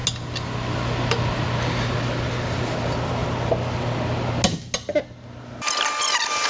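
A wrench loosening bolts on the cylinder head of a Harley-Davidson Milwaukee-Eight engine: a few metallic clicks, then a sharp click about four and a half seconds in, over a steady hum. The background changes abruptly near the end.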